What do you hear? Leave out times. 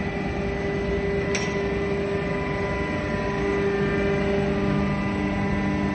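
Hydraulic baler's power pack running.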